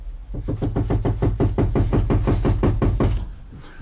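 Fingertips rapidly patting primer into the skin of the face, a quick even run of about seven soft pats a second that lasts roughly three seconds.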